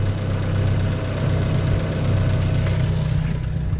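Turbocharged car engine idling steadily, heard from inside the open engine bay beside its exposed cone air filter. A few sharp clicks near the end.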